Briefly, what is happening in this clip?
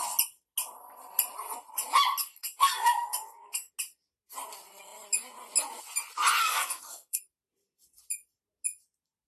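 Puppies play-fighting, growling and yapping in several rough bursts.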